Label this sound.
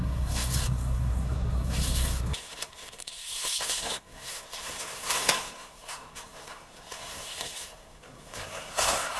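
excavator engine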